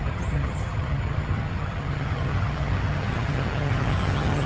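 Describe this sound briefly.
G class diesel locomotives hauling a train of empty grain hoppers toward the listener: a steady low engine rumble.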